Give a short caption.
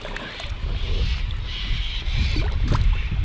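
Wind rumbling on the microphone over water noise around a small fishing boat, with a few short whistle-like sounds falling in pitch.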